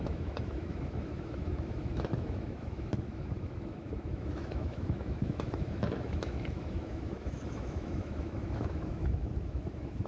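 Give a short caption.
Steady low rumble of road and wind noise from a car driving along a highway, broken by scattered sharp cracks of Diwali firecrackers.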